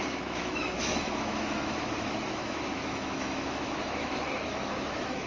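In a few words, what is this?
wheel loader engine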